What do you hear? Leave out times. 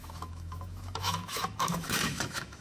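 Rubbing, scraping and small clicks as a TV's T-con circuit board is handled and its flat ribbon-cable connector is worked loose by hand.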